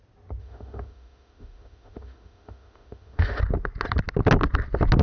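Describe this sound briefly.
Handling noise close to the microphone on a kayak: a few light knocks.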